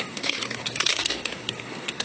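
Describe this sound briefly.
Metal poles of a folding camping chair frame clicking and clattering against each other as the frame is unfolded.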